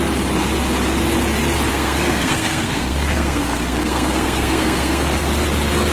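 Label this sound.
truck engine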